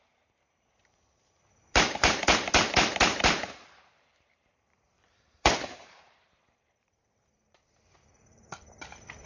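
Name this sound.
rifle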